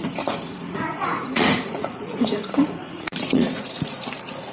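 Ragi flour being stirred in a steel pot to make ragi mudda, the stirrer knocking and scraping against the pot: one sharp clank about one and a half seconds in and a softer knock later.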